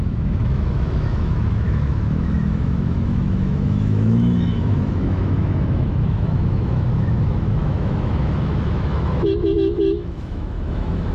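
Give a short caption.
Honda Click 125i scooter's single-cylinder engine running under steady riding and traffic noise.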